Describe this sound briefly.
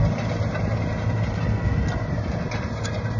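John Deere 5085M tractor's four-cylinder diesel engine running under load while pulling a disc seeder, with a steady high whine on top.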